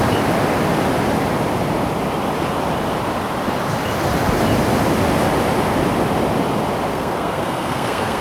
南灣, Hengchun Township - At the beach
At the beach, Sound of the waves, Birds sound
Zoom H2n MS+XY